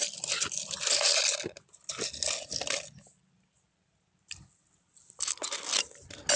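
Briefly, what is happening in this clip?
Sonic Drive-In nugget ice being chewed close to the microphone: a long run of crisp, irregular crunches.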